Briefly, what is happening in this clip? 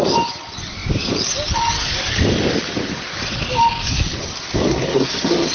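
1/8-scale brushless electric on-road RC cars running on the track, their motors whining and the pitch rising and falling as they accelerate and brake.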